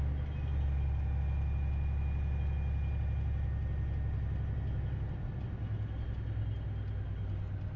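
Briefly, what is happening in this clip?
Semi truck's diesel engine running as it is driven, a steady low drone whose pitch and loudness change in steps a few times.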